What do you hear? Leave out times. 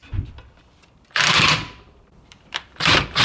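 Removing the cast hand wheel of a Wright screw hoist with a jaw puller.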